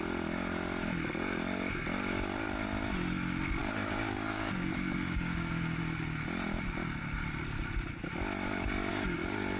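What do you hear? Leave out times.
Honda CRF250 dirt bike's single-cylinder four-stroke engine under way off-road, the revs rising and falling over and over as the throttle is worked, with occasional knocks and clatter.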